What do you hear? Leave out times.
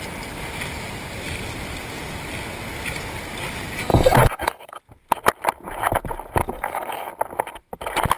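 Steady wind and water noise at the shoreline.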